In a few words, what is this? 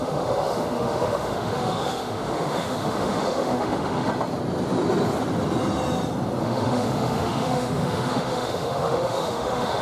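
freight train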